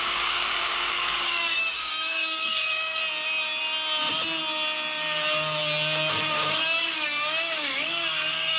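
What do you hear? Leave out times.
Dremel rotary tool grinding through a steel bolt held in a vise, throwing sparks.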